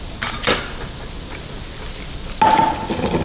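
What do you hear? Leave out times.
Micropipette and glass test tubes being handled in a quiet room.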